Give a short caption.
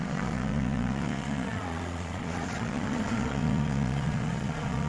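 Mustang skid-steer loader's engine running steadily as the machine drives and turns.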